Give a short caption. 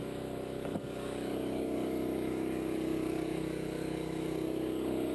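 Small gas engine of a 20-ton horizontal log splitter running steadily throughout.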